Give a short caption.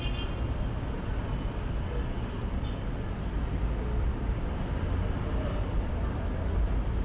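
City street traffic: a steady, dense rumble of passing motor vehicles.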